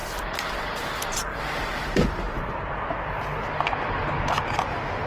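Small clicks and taps of a drill bit being taken out of a cordless drill and a red plastic drill bit case being handled during a bit change, with one louder knock about two seconds in.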